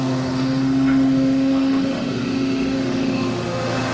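Volvo excavator's diesel engine running steadily at work, a constant drone that eases slightly about halfway through.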